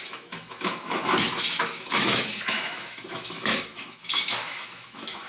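Wall switches and their stiff electrical wires being handled at an open switch box: irregular rustling with a few sharp clicks and rattles as the switches' metal parts knock together.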